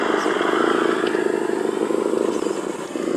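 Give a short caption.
Simulated engine sound from a SENSE Innovations ESS-One+ sound module, played through the small onboard speaker of an Axial SCX10 RC crawler as it drives. The engine note rises and falls with the throttle.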